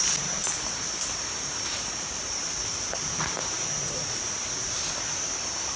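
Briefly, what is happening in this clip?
Steady high-pitched drone of forest insects. Over it come a few sharp snaps of twigs and dry leaf litter underfoot.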